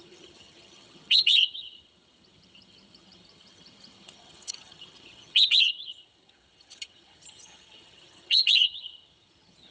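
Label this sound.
bulbul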